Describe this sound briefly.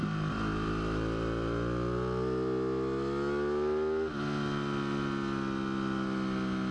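Onboard sound of a Ducati 1199 Panigale S superbike's L-twin engine at racing speed.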